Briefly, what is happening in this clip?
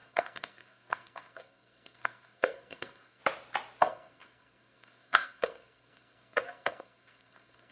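Glossy green slime being kneaded, stretched and pressed by hand, giving irregular sticky pops and squelches.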